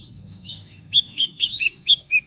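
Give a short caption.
Male Van Hasselt's sunbird (kolibri ninja) singing: rapid bursts of high chirps, twitters and fast trills with short pauses between them.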